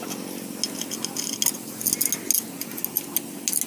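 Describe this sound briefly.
Small screwdriver clicking and scraping on the screws and metal casing of a hard drive as its circuit board is unscrewed.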